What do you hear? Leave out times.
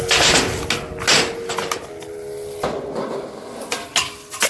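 Skateboard wheels rolling on concrete, with several sharp clacks of the board striking the ground.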